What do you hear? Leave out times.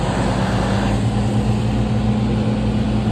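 Semi-truck diesel engine heard from inside the cab, running steadily as the rig moves at low speed.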